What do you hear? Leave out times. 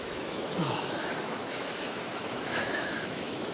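Sea surf washing on the shore, a steady rush of waves.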